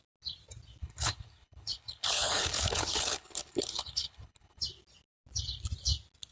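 A brief rustling crunch of handling, lasting about a second, a little over one and a half seconds in. Faint short bird chirps come now and then around it.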